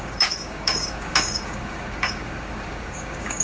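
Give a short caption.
A small bell jingling in quick, irregular shakes with light knocks as a kitten bats and tugs at a hanging felt ornament.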